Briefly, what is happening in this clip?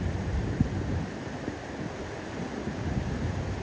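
Waterfall in heavy snowmelt flow, white water pouring over granite: a steady, full rushing noise.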